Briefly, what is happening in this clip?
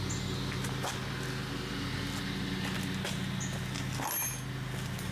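A steady low machine hum.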